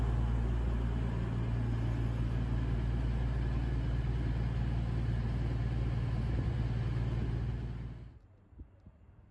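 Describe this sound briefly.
EMR Class 222 Meridian diesel multiple unit passing at speed.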